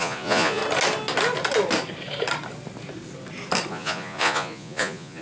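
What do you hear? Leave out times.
Hard plastic clacking and knocking as a baby slaps and presses the buttons of a plastic activity-table toy, a series of irregular sharp clicks.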